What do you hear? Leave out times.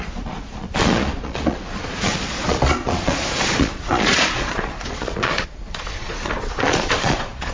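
Cardboard shipping box and shoebox being opened and handled, with irregular knocks and scrapes of the flaps and lid, and tissue paper rustling and crinkling as it is folded back from the sneakers.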